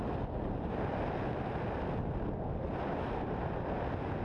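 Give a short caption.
Wind rushing over a body-mounted action camera's microphone during a fast descent on packed snow, with the hiss of the snow under the rider's edges.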